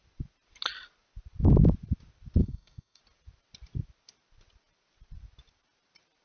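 Scattered, faint key clicks of a computer keyboard as code is typed, with one louder dull thump about two seconds in.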